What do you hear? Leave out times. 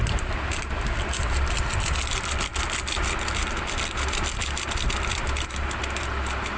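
Metallised plastic wrappers of Cadbury Dairy Milk Lolly chocolate lollipops crinkling and crackling as they are handled and opened, in a dense run of sharp crackles, over a low steady hum.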